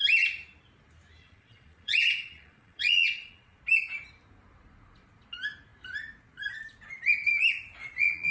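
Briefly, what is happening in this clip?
Cockatiel singing: short whistled notes, many rising in pitch, in quick phrases of two to four with brief pauses between them.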